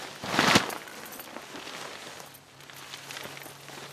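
Ripstop tent rainfly being thrown over a tent: a loud swish of fabric about half a second in, then softer rustling as the fly settles and is pulled into place.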